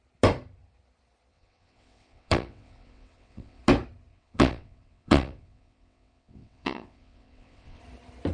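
Hammer striking a plywood subfloor: about seven sharp, irregularly spaced blows, with a fainter knock near the end.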